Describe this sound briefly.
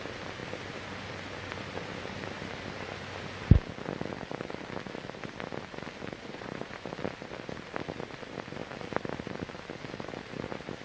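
Steady hiss with scattered crackles and clicks, the noise of a blank soundtrack on silent archive film.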